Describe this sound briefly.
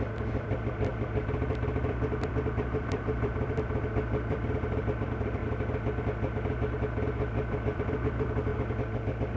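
Snowmobile engine idling.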